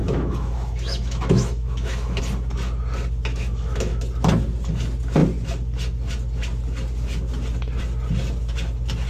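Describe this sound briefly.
Hands working the Burnham Alpine boiler's plastic condensate trap loose from its PVC fittings: scattered light knocks, clicks and rubbing.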